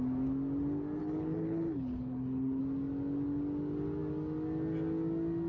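Porsche 911 Turbo S's twin-turbo flat-six heard from inside the cabin while the car accelerates. The engine note climbs, drops at a gearshift about one and a half seconds in, then climbs again more slowly.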